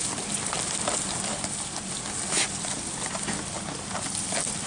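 Cameroon sheep feeding in dry hay: faint, irregular rustling and crunching as they pull at and chew the hay, with one louder crackle about two and a half seconds in.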